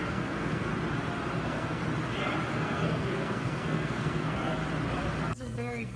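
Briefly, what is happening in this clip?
Commercial kitchen ventilation running.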